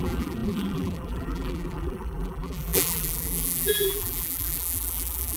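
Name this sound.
air hose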